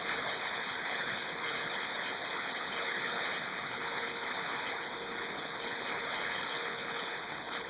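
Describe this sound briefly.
Lycoming T53 gas turbine engine running.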